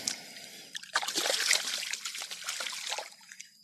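Shallow water splashing and sloshing as a fish is released by hand at the water's edge and swims off, with irregular small splashes that die away near the end.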